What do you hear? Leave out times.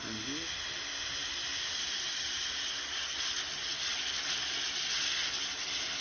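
De Havilland Beaver floatplane's engine and propeller running as it taxis on the water: a steady, mostly high hiss over a low engine drone.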